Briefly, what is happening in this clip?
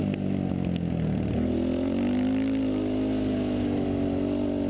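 450cc sport quad's single-cylinder four-stroke engine idling and being revved over and over.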